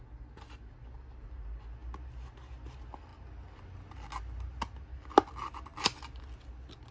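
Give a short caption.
A small cardboard toy-car box being handled and opened by hand: card rustling and scraping.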